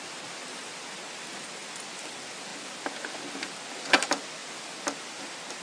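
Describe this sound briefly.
Plastic dolls being handled and knocked against a plastic toy bed and wooden deck boards.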